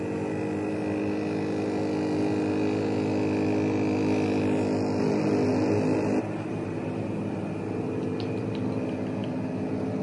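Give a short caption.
Steady mechanical hum of food-truck generators and motors running, several steady tones sounding at once.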